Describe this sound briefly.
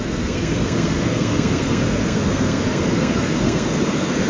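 Steady rush of wind buffeting the microphone together with surf breaking on the beach.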